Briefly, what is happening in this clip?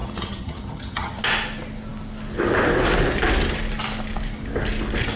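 A few light knocks and clicks and a short stretch of soft rustling, from objects being handled, over a steady low hum.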